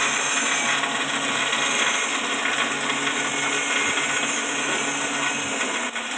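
JG 25 multi-purpose chopper-grinder running, its rotor belt-driven by an electric motor, making a steady whirring drone. Its low hum drops away near the end.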